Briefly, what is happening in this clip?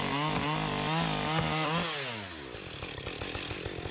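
Chainsaw cutting into a tree trunk at full throttle, its revs dipping again and again under load.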